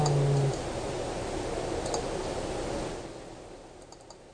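Computer mouse clicking a few times, spaced out, over a steady room hiss that drops away about three seconds in.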